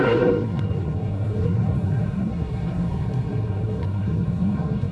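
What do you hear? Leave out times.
Freight train's air horn sounding a steady chord in two long blasts.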